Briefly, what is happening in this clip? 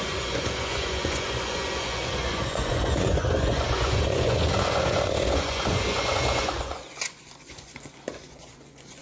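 Electric mixer running as it beats butter and cream cheese into icing.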